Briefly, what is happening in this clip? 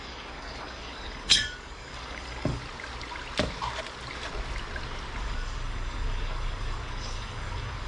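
Scattered clinks and taps of steel pieces being picked up and set down on a steel workbench, over a steady low hum.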